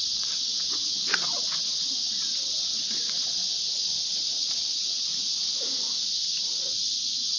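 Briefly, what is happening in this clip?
Steady high-pitched drone of an insect chorus.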